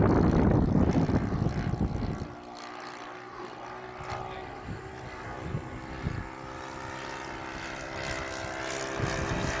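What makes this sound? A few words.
model airplane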